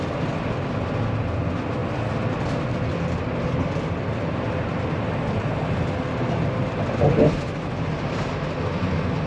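Steady road and engine noise inside a motorhome's cab cruising at highway speed, with a short pitched sound about three quarters of the way through.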